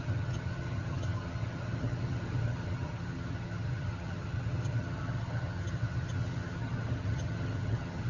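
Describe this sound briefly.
A steady low hum, even in level throughout, with faint light ticks now and then.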